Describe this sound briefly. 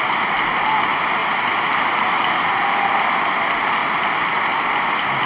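Concert audience applauding steadily right after an opera aria ends, with a few brief shouts over the clapping.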